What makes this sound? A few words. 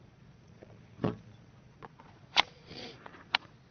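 rifle handling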